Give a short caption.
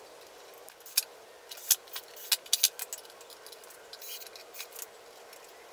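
Scattered sharp clicks and taps of metal parts being handled and set in place, in a few short clusters: the battery hold-down bar and the metal deck plate of a Razor E100 scooter being fitted back over the battery compartment.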